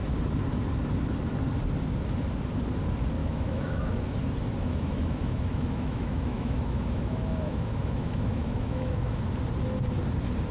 Durante Park, Longboat Key, Florida, USA - Battling Ibises
Two American White Ibises battling while foraging for food. They then return to pecking at the ground for insects.
Florida, United States, 24 March